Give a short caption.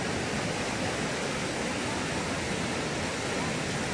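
Rushing water of a rocky mountain stream cascading over stones and granite slabs, a steady dense white-water noise.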